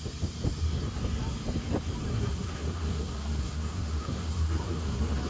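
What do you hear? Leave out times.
Long-tail boat's engine running steadily at cruising speed, a constant low drone, with wind and water rushing past the microphone.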